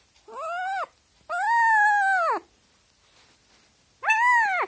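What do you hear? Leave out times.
Very young puppy whining in high-pitched calls.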